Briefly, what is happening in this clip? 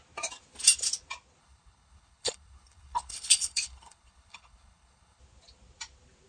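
A ring of metal measuring spoons jangling and clinking as they are handled.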